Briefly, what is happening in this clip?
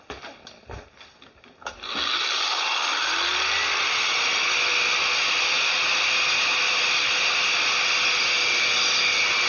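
A few knocks.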